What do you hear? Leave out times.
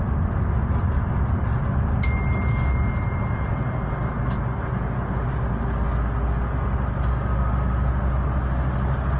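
Scania K320IB bus's diesel engine running under load as heard from inside the cabin, with a steady low drone over road noise and its note changing a few times.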